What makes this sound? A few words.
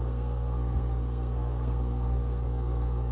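hum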